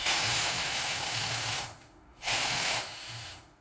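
Cordless drill driving the feed screw of a pipe-flaring tool, flaring the end of a copper refrigerant line: one run of about a second and a half, then a short second burst about halfway through.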